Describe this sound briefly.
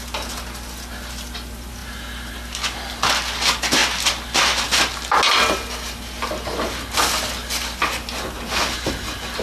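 Scattered knocks, clicks and clatter of a pipe clamp being set and tightened across a workbench top.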